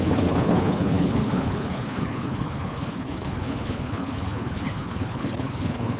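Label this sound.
insects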